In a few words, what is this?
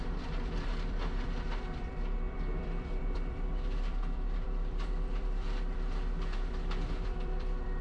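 land-clearing machine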